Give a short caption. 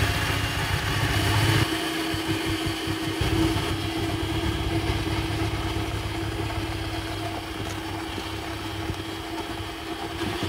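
Electric hand mixer running at a steady speed, its motor giving a constant whine as the twin beaters whip eggs and sugar into a thick, pale foam.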